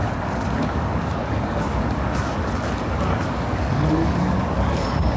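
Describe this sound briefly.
City street traffic: a steady hum of passing vehicles.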